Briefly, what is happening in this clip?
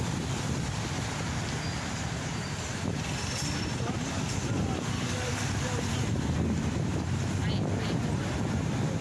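City street sound: a steady low traffic rumble with people's voices in the background.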